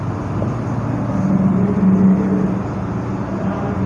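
A steady low motor hum, like a vehicle engine, that swells about halfway through and then eases off.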